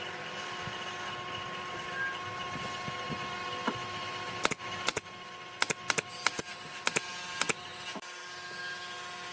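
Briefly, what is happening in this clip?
Pine boards and legs knocking and clacking on a wooden workbench while they are handled.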